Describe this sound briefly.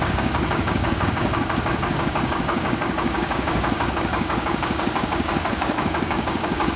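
Motor of a roadside sugarcane juice extractor running, with a fast, steady knocking rhythm.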